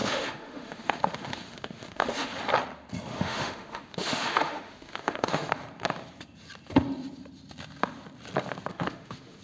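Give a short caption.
Hands crushing and crumbling a dry cement disc.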